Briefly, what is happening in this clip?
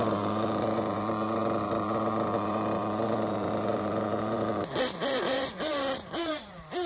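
Picco nitro engine in a Kyosho 1/8 nitro truggy idling with a steady, even purr.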